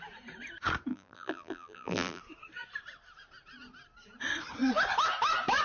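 A person laughing in repeated short bursts, loudest and most continuous in the last second and a half. There is a sharp knock about half a second in and a brief rush of noise a little after two seconds.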